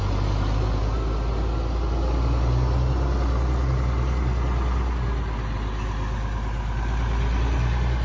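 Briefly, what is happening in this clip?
Diesel engine of a Doosan wheeled excavator running with a steady low drone that rises and falls as the machine works.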